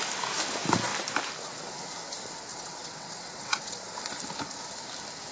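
Steady rain hissing on forest foliage, with a few sharp ticks scattered through it.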